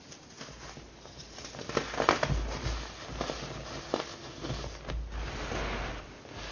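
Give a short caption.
Purple-dyed pressed baking soda crushed by hand.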